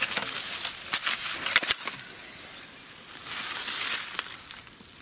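Footsteps crunching through dry grass and dead leaves, with sharp crackles of dry stems, easing off about two and a half seconds in and picking up again a second later.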